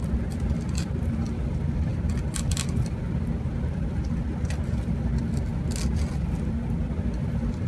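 A steady low background hum, with faint scattered clicks and scrapes as a knife cuts along a pike conger fillet on a wooden cutting board.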